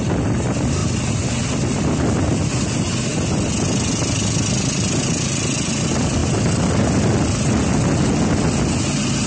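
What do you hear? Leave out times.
Motorcycle tricycle's Kawasaki engine running steadily while under way, heard from inside the sidecar, with road and wind noise.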